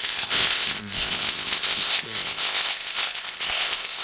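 Thin clear plastic packaging bag crinkling and rustling as hands work it open, with no let-up.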